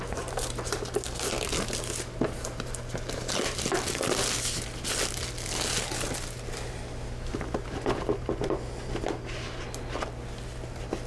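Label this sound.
cellophane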